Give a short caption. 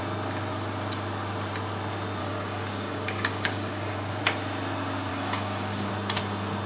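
Steady low machine hum in a workshop.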